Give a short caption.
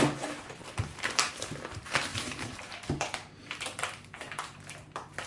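Plastic packaging crinkling and crackling as a brake pad is worked out of it by hand, with irregular small clicks and a few louder knocks of the pad against its packaging and the table.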